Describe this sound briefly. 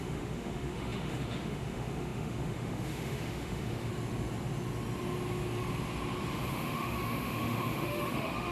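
Taiwan Railway EMU800-series electric multiple unit pulling out of an underground station: a traction-motor whine that climbs steadily in pitch as the train accelerates, over the rumble of wheels on rail, growing slowly louder. The sound echoes off the station's hard surfaces.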